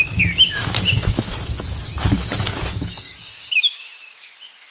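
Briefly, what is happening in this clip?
Forest ambience: small birds chirping in short high calls.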